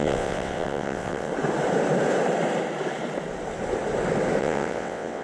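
Sea waves washing onto a gravel shore: a steady rushing noise that swells and fades every two seconds or so.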